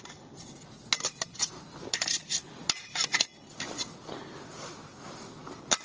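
Light metal clinks and scrapes of a stainless-steel wood gasifier camping stove's nested parts being handled. A run of clinks comes in the first half, then a pause, then one more clink near the end.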